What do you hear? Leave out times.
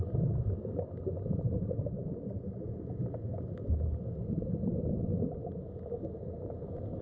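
Underwater sound picked up by a submerged camera: a steady muffled rumble with bubbling, from air escaping the sea-walker helmets, and a few faint clicks.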